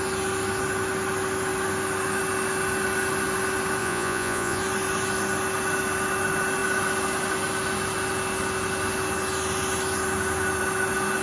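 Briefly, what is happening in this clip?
Vacuum cleaner motor running steadily with a hum and a higher whine, drawing air through a small brush nozzle passed over embroidered fabric.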